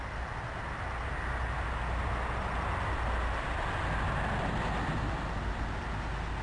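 A passing vehicle's steady rumble and tyre hiss, swelling to a peak about four seconds in and then fading.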